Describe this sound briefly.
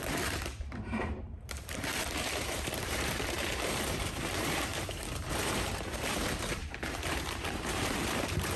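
Newspaper crinkling and rustling as it is pulled apart by hand to unwrap a camera.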